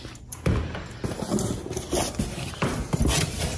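A large cardboard shipping box being handled and lifted: irregular knocks, scrapes and rustles of cardboard, mixed with the phone's own handling noise.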